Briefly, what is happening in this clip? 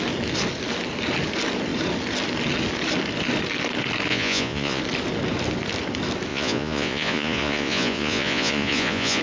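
Mountain bike rolling along a rough trail: tyre noise and drivetrain and frame rattle, a steady rush dotted with many small clicks.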